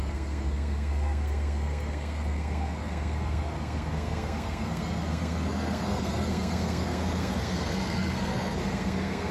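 Steady low rumble of street traffic and a running vehicle engine. Late on, the deep rumble gives way to a higher hum.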